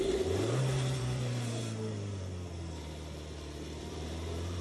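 VW Polo 1.2 TSI turbocharged four-cylinder petrol engine being revved: the revs rise sharply just under a second in, ease slowly down, then climb again near the end. It is revved to check that the newly fitted turbo boost pressure (wastegate) actuator moves.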